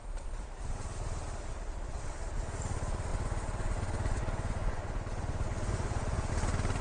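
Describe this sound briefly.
Yamaha SR400's air-cooled single-cylinder engine running steadily under way, heard from the rider's seat.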